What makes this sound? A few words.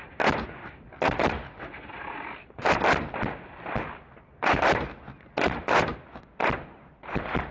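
cluster bomb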